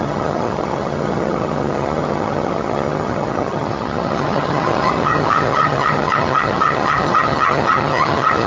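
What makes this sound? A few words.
turkey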